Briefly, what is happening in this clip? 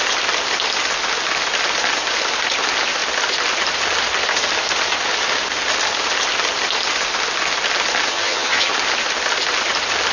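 Steady rain.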